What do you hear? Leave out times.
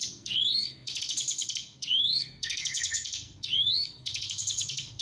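Ciblek gunung, a prinia, singing its repeated call.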